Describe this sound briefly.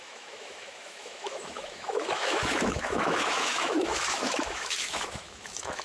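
Shallow stream running over stones, a steady trickling hiss.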